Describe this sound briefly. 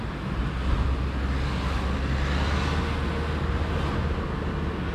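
Car driving slowly in town traffic: a steady low engine and road rumble, with the hiss of other traffic swelling now and then.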